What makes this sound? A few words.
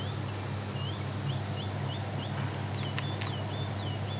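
birds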